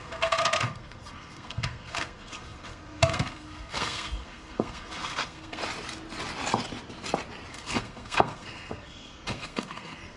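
Irregular light clicks, taps and knocks from hand tools and boards being handled and fitted at the edge of a wooden board.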